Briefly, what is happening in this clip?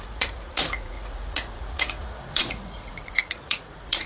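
Angle grinder with a cutting disc cutting grooves into a granite boulder.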